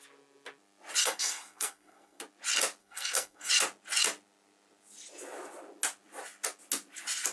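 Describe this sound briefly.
Small metal magnetic balls clicking and snapping together as strips of balls are joined onto a flat sheet of them, with a dry rattling and scraping of the balls shifting on the table between the sharp clicks.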